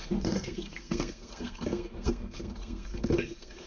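An iron skewer prying baked kulchas off a tandoor's wall, with the breads dropping into a metal kadhai: a quick, irregular run of clinks, knocks and scrapes.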